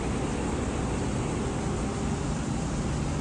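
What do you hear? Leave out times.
Rice combine harvester running steadily while harvesting, its engine and threshing machinery making an even, continuous mechanical noise as threshed grain is fed into the grain tank.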